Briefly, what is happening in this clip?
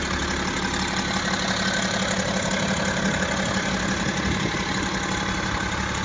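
Car engine started by push button.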